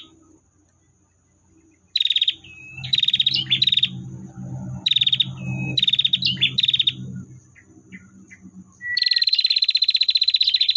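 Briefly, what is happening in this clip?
Female prinia (prenjak) calling with its rapid, buzzing 'tir' trills, given in short repeated bursts.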